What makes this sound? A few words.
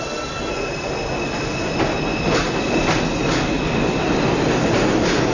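subway train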